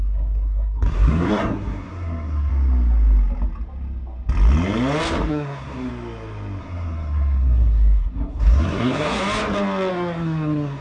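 Mercedes-AMG A45's turbocharged 2.0-litre four-cylinder revved hard three times from idle through an Armytrix turbo-back valved exhaust with decatted downpipe, valves open. Each rev climbs quickly, and the revs then fall away slowly back to idle.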